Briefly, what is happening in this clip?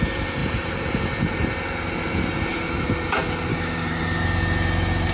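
Flatbed tow truck's engine running steadily in the background while tie-down hardware clinks and clanks now and then as the car is secured on the bed.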